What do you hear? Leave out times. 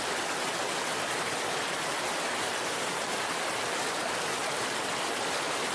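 Stream water rushing over mossy rocks, a steady, even rush of water that never lets up.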